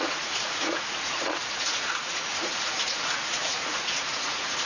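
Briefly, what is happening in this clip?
Steady rain falling.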